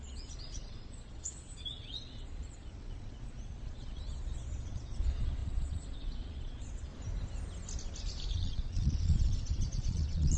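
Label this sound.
wind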